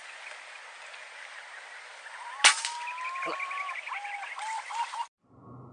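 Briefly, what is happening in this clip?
Green pigeons (punai) calling.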